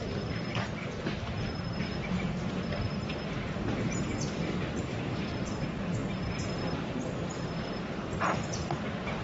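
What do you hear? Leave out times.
Wild birds calling over a faint low hum.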